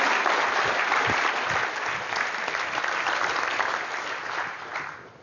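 Audience applauding, fading away about five seconds in.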